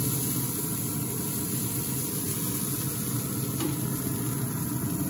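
Rec Tec pellet grill's fan running, a steady low hum with a whooshing rush over it.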